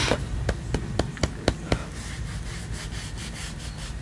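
Deck of tarot cards being shuffled by hand: a short rush of sliding cards, then a run of soft card clicks about four a second that fades out over the first two seconds, with fainter ticks after.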